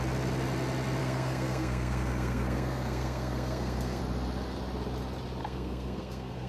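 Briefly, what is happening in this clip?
John Deere 450B crawler dozer running as it drives away.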